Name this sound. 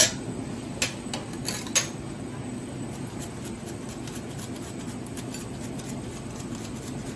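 truffle slicer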